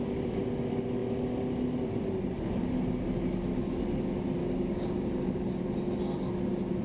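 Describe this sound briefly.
Scania K230UB city bus under way, heard from inside the passenger cabin.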